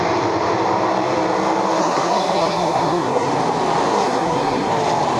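A pack of World of Outlaws sprint cars, 410-cubic-inch methanol V8s, racing past at full throttle on a dirt oval, their many engines blending into one loud, steady, unbroken roar.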